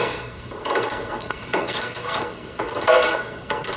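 Ratchet clicking in four short bursts about a second apart as a socket tightens the carburetor's fuel-bowl bolt.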